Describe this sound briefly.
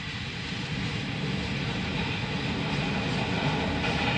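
Freight train cars rolling past a grade crossing: a steady rumble and clatter of steel wheels on the rails.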